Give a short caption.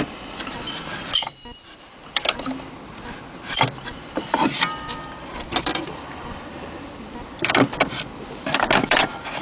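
Handling noises from a wooden HMV Model 103 cabinet gramophone: scattered sharp clicks, knocks and short rattles as its metal tone arm and the cabinet's small doors are moved by hand.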